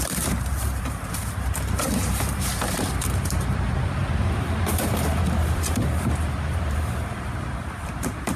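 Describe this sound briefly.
Packaging being handled while new nail guns are unboxed.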